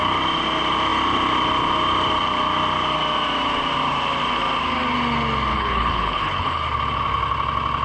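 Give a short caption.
Treefarmer log skidder's engine running as the machine is driven, its speed rising and falling several times.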